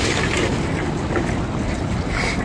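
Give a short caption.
Steady wind and water noise on an open phone microphone.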